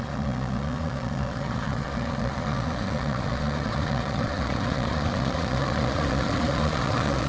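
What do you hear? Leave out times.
New Holland CR10.90 combine harvester running at work with its MacDon FlexDraper header, a steady heavy engine hum with machinery noise growing steadily louder as it approaches.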